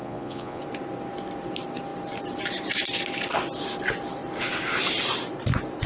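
Trading cards and clear plastic card holders being handled: soft rustling and sliding of cards against plastic, a sharp click a little after three and a half seconds in, and a louder knock of a hard plastic card case near the end.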